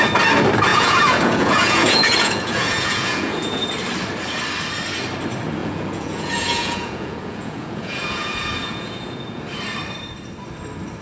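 A slow goods train passing and running away, its GWR brake van at the tail: wheels squealing on the rails, with clicks over rail joints. The sound fades steadily as the train draws away.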